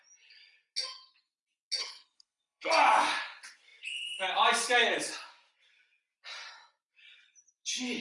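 A man breathing hard from exertion at the end of a set of narrow press-ups: short, sharp exhalations about once a second. About two and a half seconds in comes a loud gasp, then a drawn-out groan as he gets up off the floor. A few quieter panting breaths follow.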